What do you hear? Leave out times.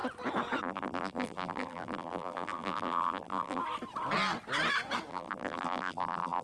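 A flock of farm poultry calling over one another, many loud pitched calls overlapping throughout.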